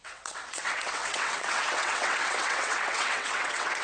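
Audience applauding: a few claps swell within about a second into steady applause.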